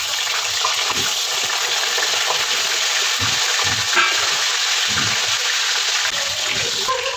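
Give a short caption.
Potato chunks frying in hot oil in a wok: a steady, dense sizzle with small crackles and pops.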